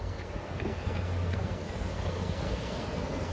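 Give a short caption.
Ocean surf breaking and washing over a rock shelf, with wind buffeting the microphone as a steady low rumble.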